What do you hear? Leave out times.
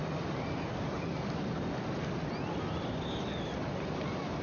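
Steady rumble of wind on the microphone mixed with the wash of ocean surf.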